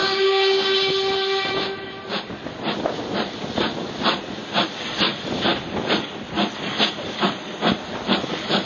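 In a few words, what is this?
steam locomotive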